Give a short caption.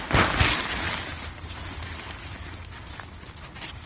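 Tarp fabric and its stuff sack rustling as a paracord ridge line is pulled through the tarp's ridge loops.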